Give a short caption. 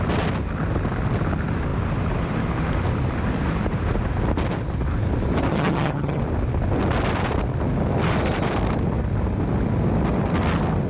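Speedboat under way at speed: heavy wind buffeting the microphone over the steady drone of the boat's engine, with the hull hitting waves now and then.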